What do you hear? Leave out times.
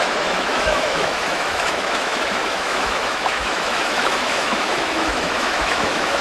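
Steady rush of fast, turbulent river water running through a whitewater slalom course.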